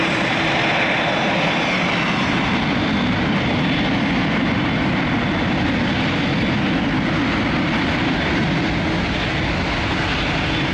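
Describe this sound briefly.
Jet airliners taxiing on idle thrust: a steady turbofan whine with a thin high tone over a continuous rumble.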